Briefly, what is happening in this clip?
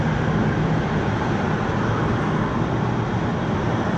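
Steady road traffic noise, with cars and engines running past and the sound swelling and easing as vehicles go by.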